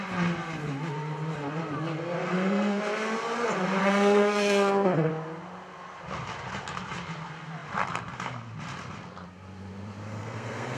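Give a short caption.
Rally cars passing one after another at full throttle, each engine revving hard up through the gears, its pitch climbing steadily and dropping back at every upshift.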